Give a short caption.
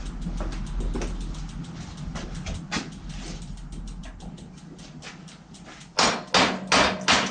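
Hand tools knocking and clinking on the metal of a bicycle crank while it is unbolted.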